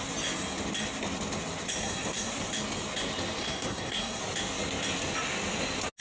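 Coal forge fire burning: a steady rush with sharp irregular crackles, about two a second, cutting off suddenly near the end.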